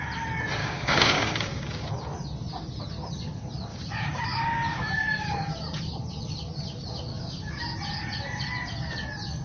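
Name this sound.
chicken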